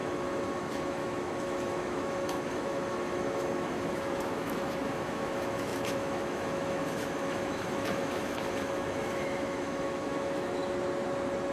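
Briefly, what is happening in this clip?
Steady electric hum with a few constant whining tones from the auxiliary equipment of a stopped KuMoYa 145 and 113-series electric train idling at the platform.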